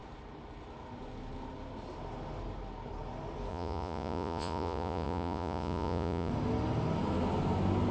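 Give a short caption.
Mercedes-Benz Citaro 2 LE city bus with a Daimler OM 936 h six-cylinder diesel, heard from inside as it pulls away and accelerates.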